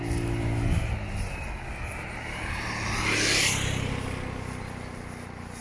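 A car passing on the road, its tyre and engine noise swelling to a peak about three and a half seconds in, then fading away.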